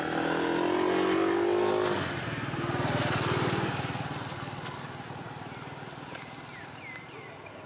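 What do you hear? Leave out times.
A motor vehicle passing on the road.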